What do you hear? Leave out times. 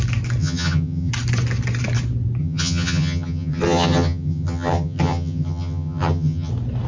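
Hands working wig hair wet with water and leave-in conditioner: a run of short, irregular rustling and crinkly handling noises with a few sharp clicks, over a steady low hum.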